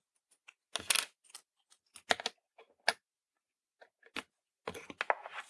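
Scattered light clicks and taps of small hard parts, a printed circuit board and cut pin-header strips, being handled and set down on a hard work surface, with a small cluster of taps near the end.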